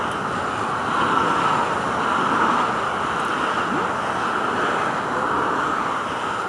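Boeing 747-400's four turbofan engines at takeoff thrust during the takeoff roll, heard from far across the airfield as a steady rushing noise.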